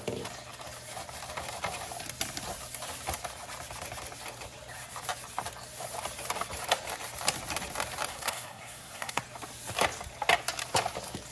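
A damp cloth rubbing over a Big Mouth Billy Bass's wood-grain base plaque, with scattered clicks and knocks as the plaque and its wiring are handled; the sharpest clicks come near the end.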